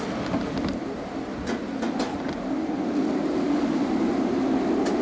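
Typhoon wind howling, with overhead power lines droning in a steady hum that swells louder in the second half; a few faint ticks over the top. Heard from indoors through a window.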